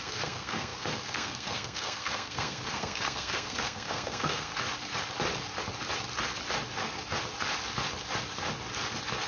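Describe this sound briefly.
Marinated chicken pieces being tossed, pressed and patted by plastic-gloved hands in dry seasoned flour in a plastic basin.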